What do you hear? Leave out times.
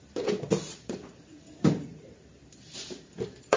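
A string of short, irregular knocks and clinks of kitchen utensils on cookware, about nine in all.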